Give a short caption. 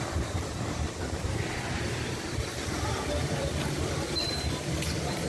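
Neighbourhood street ambience: a steady low rumble of traffic and motor vehicles, with a few short high chirps and faint distant voices.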